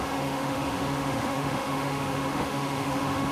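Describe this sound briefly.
Speedboat outboard motor running at a steady high cruising speed, a constant engine drone with the rush of the churning wake under it. The pitch holds steady throughout.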